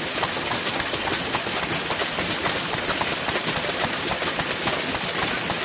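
Several vintage Japanese stationary kerosene engines running together, a dense, irregular clatter of overlapping firing knocks and clicks.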